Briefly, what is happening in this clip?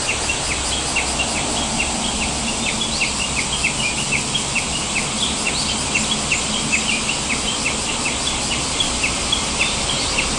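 Birds chirping over a steady high hiss.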